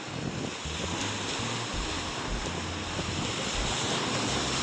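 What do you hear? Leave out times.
Rough sea waves breaking and washing over the boulders of a rock seawall, a continuous surf noise, with strong wind buffeting the microphone.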